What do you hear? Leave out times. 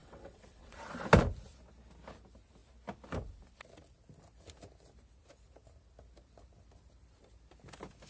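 Scattered knocks, clicks and scrapes of a car battery being handled and lowered into its plastic tray in an engine bay.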